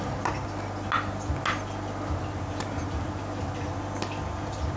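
A few short, sharp clicks and ticks of fingers and nails picking at the tightly sealed lid of a small reptile-supplement tub. Three clear clicks come in the first two seconds, then a couple of fainter ones.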